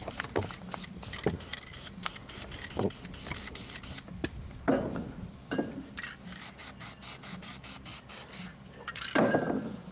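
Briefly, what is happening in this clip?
Mylar stencil sheet crinkling and knocking as it is handled and pressed flat, with short sprays of aerosol paint through it.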